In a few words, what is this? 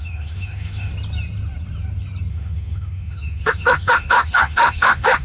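turkey call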